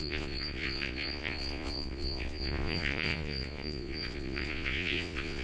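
Wood fire crackling and popping, with a cricket chirping steadily about three times a second.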